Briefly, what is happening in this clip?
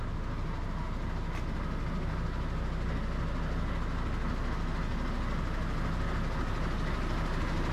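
Steady drone of parked lorries' engines running at a truck stop.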